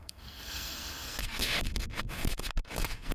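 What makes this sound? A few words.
firecrackers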